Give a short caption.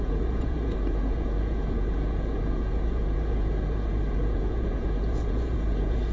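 A steady low hum with a constant hiss over it: the recording's background noise.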